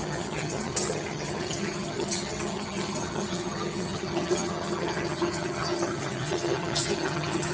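Water running from a tap into a basin, with a steady low hum underneath and a few light clicks.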